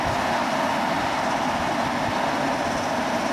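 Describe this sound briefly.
DB class 114 electric locomotive standing at the head of a double-deck regional train, its cooling blowers running with a loud, steady rush.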